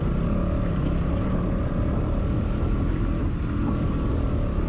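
KTM Duke motorcycle engine running steadily as the bike is ridden along a rough track.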